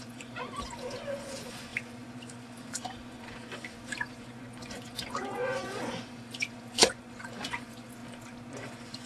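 Water dripping and splashing in an aquarium as the gravel bed is worked by hand, with occasional sharp clicks, over a steady low hum.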